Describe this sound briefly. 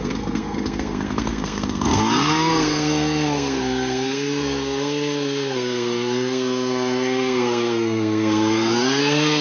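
Chainsaw idling.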